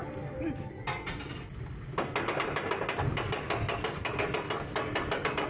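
Roller coaster car rumbling and clanking as it sets off. About one and a half seconds in, a rapid, even clicking starts at about five clicks a second, the ratchet-like clatter of the car being pulled along the track.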